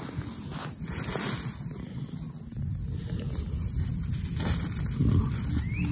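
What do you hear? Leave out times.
Steady high-pitched insect drone, with footsteps and rustling in dry leaf litter.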